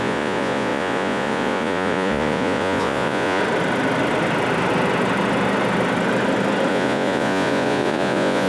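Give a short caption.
Steady motor-vehicle running noise.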